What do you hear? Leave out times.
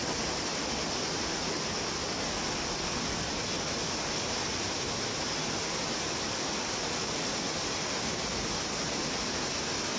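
Steady rain falling, an even continuous hiss that does not let up.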